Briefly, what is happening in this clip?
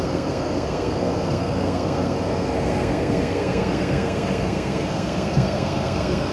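Mitsubishi Pajero's engine and tyres running in a steady drone as it climbs a rough dirt trail, still in two-wheel drive, heard from inside the cab.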